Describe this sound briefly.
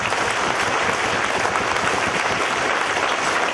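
Audience applauding: many people clapping steadily and loudly.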